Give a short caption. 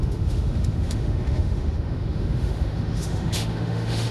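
Low road and engine rumble inside the cabin of a Mitsubishi Pajero driving at about 40 km/h, the tyre noise kept down by full sound-deadening.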